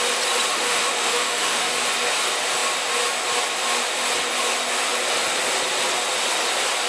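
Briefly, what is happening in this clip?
Charles Berry Bascule Bridge's lift machinery running as the leaves rise: a whirring motor hum with a broad hiss.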